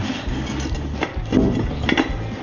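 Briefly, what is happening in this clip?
Old inner tube being pulled out of a wheelbarrow tire by hand: rubber rubbing and scraping against the tire and its metal rim. Several sharp knocks and clatters come as the wheel shifts about on the workbench.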